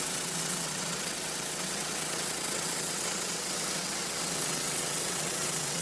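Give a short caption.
Wood-Mizer LT10 portable band sawmill running under load, its engine driving the band blade through a large sweet gum log in one steady cut.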